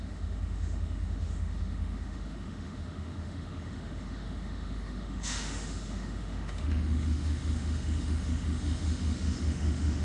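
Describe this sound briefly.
Diesel locomotive of an approaching freight train.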